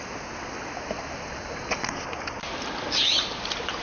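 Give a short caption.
A dog and a person on foot splashing through a shallow, trickling creek, with irregular steps and scuffs throughout and a few louder splashes later on.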